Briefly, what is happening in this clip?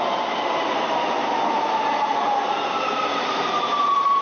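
Breda A650 subway train pulling into the underground station and slowing to a stop.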